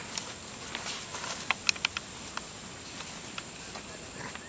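Long-tailed macaque handling a plastic food bag in dry leaf litter: scattered soft crackles and rustles, with a few sharper crinkles about two seconds in.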